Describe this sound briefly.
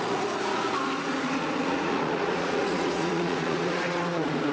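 A field of sports racing cars running at speed, many engine notes overlapping and rising and falling in pitch as the cars come past one after another.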